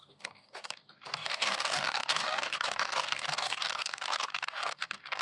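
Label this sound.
handling noise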